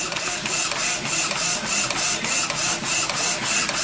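Epson SX405 inkjet printer printing a photo on its high-quality setting: the print head carriage shuttles back and forth, making a steady, evenly repeating pulsing whir.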